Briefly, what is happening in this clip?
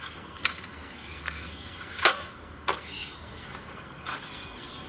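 TXP squeeze-box aluminium step ladder being folded up by hand: scattered clicks and knocks of its metal steps and spreader bars.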